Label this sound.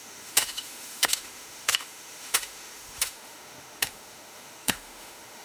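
chopping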